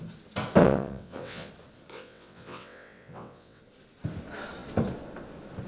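Footsteps and an office door being opened and pulled shut, with a sharp knock about half a second in as the loudest sound, then a few quieter clicks and one more thump later on.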